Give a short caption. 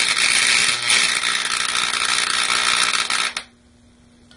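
High-voltage transformer humming.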